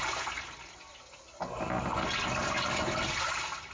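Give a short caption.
Electrolux Turbo Economia LTE06 top-loading washing machine agitating a wash load.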